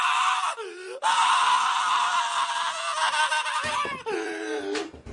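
A person screaming at full voice: one long, high scream that breaks off briefly about half a second in, then carries on and drops in pitch near the end. It cuts off abruptly and gives way to the low rumble of a car driving.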